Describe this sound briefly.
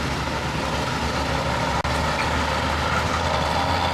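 Heavy diesel engines of a Claas Jaguar forage harvester and a tractor running steadily under load while chopping maize.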